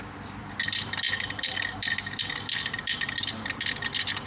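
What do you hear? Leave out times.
Handheld metal rattle clinking a few times.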